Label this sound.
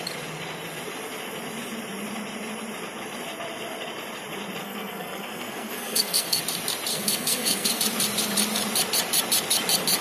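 lathe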